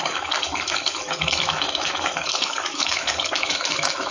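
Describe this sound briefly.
Chicken tinola soup boiling hard in a metal pot: a steady bubbling with many small pops and crackles.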